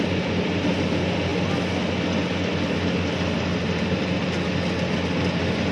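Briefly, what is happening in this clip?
Yanmar YH850 rice combine harvester running steadily as it cuts and threshes rice: a constant diesel engine drone with the clatter of the cutter and threshing drum.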